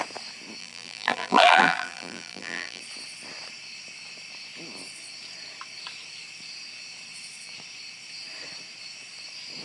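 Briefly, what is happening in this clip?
Small curly-coated dog barking.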